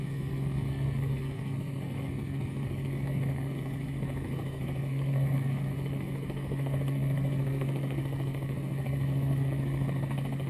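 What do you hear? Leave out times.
Robinson R44 Raven II helicopter in flight, heard from inside the cabin.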